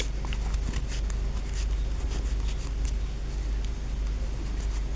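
A pen writing on paper, with faint, short scratching strokes, over a low steady hum.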